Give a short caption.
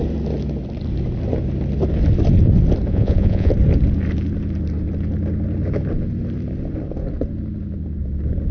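Mercedes-Benz G-Class engine running at low revs under load, with its tyres crunching over loose rock and gravel, stones cracking and popping under the wheels.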